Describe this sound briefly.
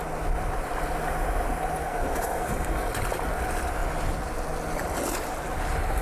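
Wind buffeting the microphone over a steady hum.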